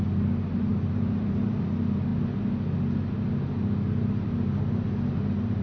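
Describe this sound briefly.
Steady low drone of a coastal container ship's diesel engine, heard across the water as it passes.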